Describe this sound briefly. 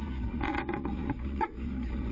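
A sport-fishing boat's engine running steadily under way, a constant low drone mixed with the rushing wash of the boat's wake.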